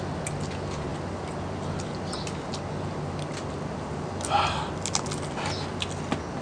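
People chewing and biting pizza, with faint clicking mouth sounds over a steady low hum. A short higher-pitched sound stands out about four and a half seconds in.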